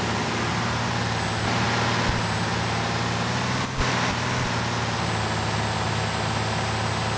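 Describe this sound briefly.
Fire engines running steadily at a fire scene, a constant engine drone under heavy tape hiss.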